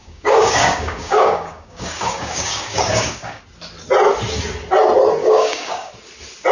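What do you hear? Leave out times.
Two American bully pit bulls in a scuffle, one dog correcting the other.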